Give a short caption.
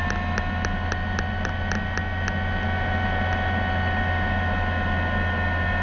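Helicopter in flight heard from inside the cockpit: a loud, steady low drone from the rotor and engine, with a steady whine above it that holds its pitch throughout.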